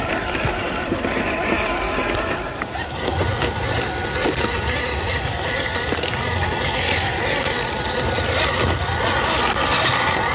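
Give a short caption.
The 180 brushed motor and stock gearbox of a WPL C54 Land Cruiser 80 RC crawler whining steadily as it drives, with scattered clicks and knocks from the tyres and chassis on the ground.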